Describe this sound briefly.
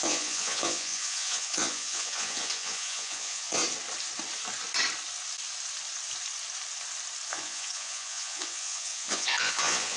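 Chopped onions sizzling in hot oil in a metal kadai.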